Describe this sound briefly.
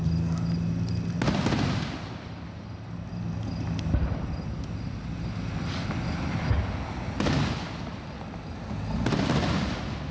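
Aerial firework shells bursting.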